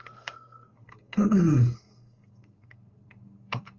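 A short wordless vocal sound from a person, falling in pitch, about a second in, then two quick clicks near the end, over a faint steady low hum.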